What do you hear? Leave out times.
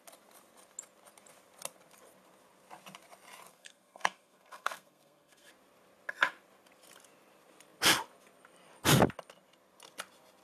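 Screwdriver working screws out of a small painted metal enclosure and the case being handled: scattered clicks and scrapes.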